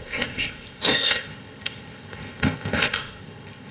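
Fork and knife clinking and scraping against a dinner plate while cutting food, with one sharp clink about a second in and several more near the end.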